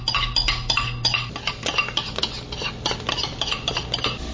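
A metal fork clinking and scraping against a bowl and frying pan in quick, irregular taps as pancake batter is scraped out. A little over four seconds in the clatter stops, leaving a soft steady frying sizzle.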